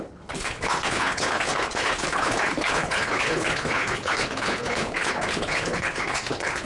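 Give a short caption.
Audience applauding. Near silence first.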